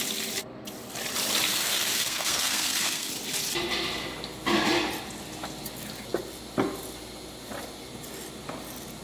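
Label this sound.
pouring rice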